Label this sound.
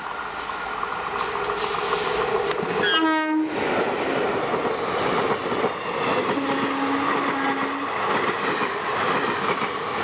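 passing train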